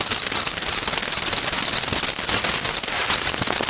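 Footsteps on a shingle beach: pebbles crunching and grinding underfoot in a dense, continuous crackle as someone walks.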